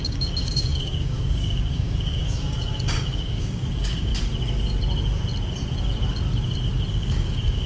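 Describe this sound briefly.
Steady high-pitched insect chirring with no break. Over it.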